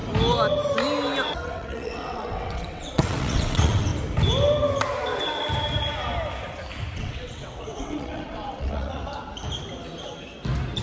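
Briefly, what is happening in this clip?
Players shouting and calling out in a reverberant gymnasium, mixed with sharp thuds of a volleyball being struck and bouncing on the court floor.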